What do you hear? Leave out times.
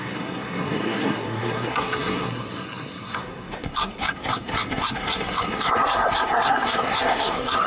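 A clockwork timer on a time bomb being set: a couple of single clicks.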